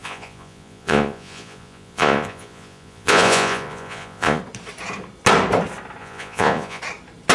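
A heavy log of wet clay slammed down onto a work table again and again, seven solid thuds about a second apart, as the block is turned and squared up between slams.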